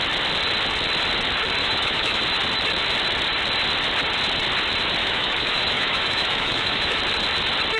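Loud, steady static hiss filling the sound track in place of the programme's audio, with a brief click about eight seconds in: the sign of a corrupted recording.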